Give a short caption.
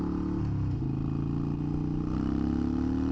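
Harley-Davidson Iron 883 Sportster's air-cooled V-twin engine under way.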